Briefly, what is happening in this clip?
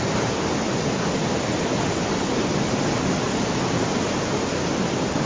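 Steady, even rushing noise with no breaks or changes: the masking sound of a subliminal affirmation track.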